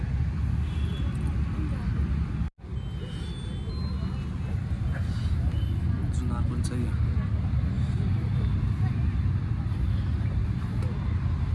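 Steady low rumble with faint, indistinct voices of people talking in the background. The sound cuts out completely for an instant about two and a half seconds in.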